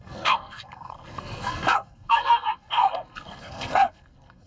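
Boston terriers barking and yipping in rough play, a string of short sharp barks with a longer harsh, noisy stretch about one and a half seconds in.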